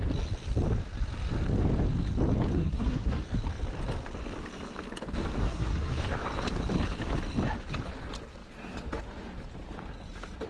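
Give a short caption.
Ride noise from a Yeti mountain bike descending rocky singletrack: wind rushing over the microphone and tyres running over dirt and rock, with frequent clattering knocks from the bike over rocks.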